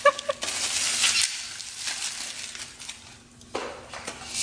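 Plastic bubble wrap crinkling and rustling as it is pulled off a small metal tin, with a louder stretch of crinkling near the end.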